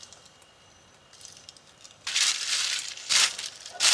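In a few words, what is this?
plastic bag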